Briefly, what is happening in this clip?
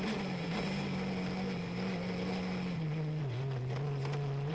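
Onboard sound of a Formula Renault 2.0 car's 2.0-litre four-cylinder engine at race pace.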